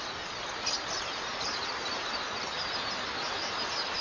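A huge flock of red-billed quelea chirping together: a dense, steady chatter of countless small calls.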